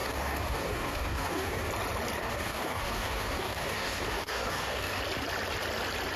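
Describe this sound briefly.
Shallow mountain creek running over rocks: a steady rushing, rippling water sound.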